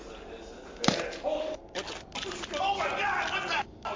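A single sharp bang about a second in, like a gunshot or firework going off in a large empty building, with a short echo after it. Men's voices then shout and call out as they run.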